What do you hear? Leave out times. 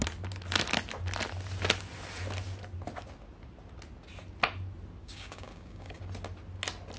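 Stiff sheets of coloured chart paper being handled and leafed through, crinkling and crackling with sharp clicks.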